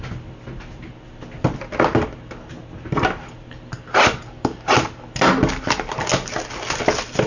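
Plastic shrink wrap on a cardboard trading-card hobby box being cut and pulled off by hand, heard as a string of short, separate noises.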